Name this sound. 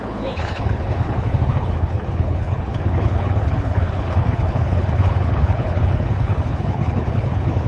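ferry engine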